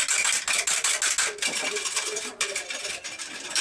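Hand tool being worked on a plumbing pipe or fitting, giving a quick run of sharp ratchet-like clicks for about a second and a half, then scattered clicks and a further cluster near the end.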